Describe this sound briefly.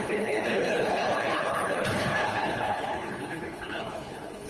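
Indistinct talk echoing in a large indoor sports hall.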